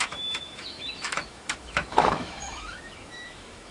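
Wooden cabin door being handled and opened: a few sharp clicks and knocks, then a louder knock a little past halfway followed by a rising creak as the door swings. Birds chirp faintly in the background.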